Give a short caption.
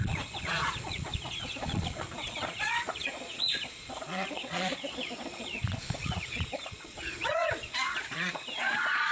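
A free-ranging flock of chickens clucking and calling.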